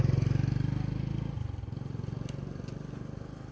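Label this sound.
rain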